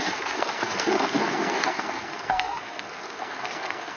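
Dogs wading through shallow water, their legs splashing and the water sloshing. A brief high squeak comes about two and a half seconds in.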